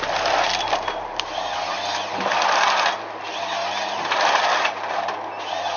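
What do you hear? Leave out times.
Forestry harvester at work: its engine runs steadily while the harvester head feeds and delimbs a tree trunk, with repeated surges of rasping and branches cracking and snapping.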